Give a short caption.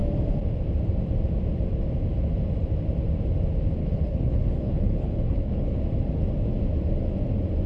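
Boeing 787-8 airliner cabin noise heard inside the cabin at a window seat beside the engine: a steady rumble of jet engine and airflow on descent.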